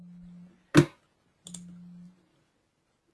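A computer mouse clicking once, sharp and short, about a second in, with a few much fainter clicks around it. A faint low hum comes and goes twice.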